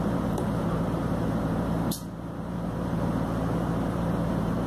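Steady low hum and hiss of room background noise, with a faint click just under half a second in and a sharper click about two seconds in, after which the background turns slightly quieter.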